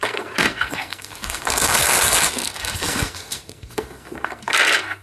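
Clear plastic bag crinkling and rustling in several bursts as a toy gauntlet is worked out of it, with a sharp knock a little under half a second in.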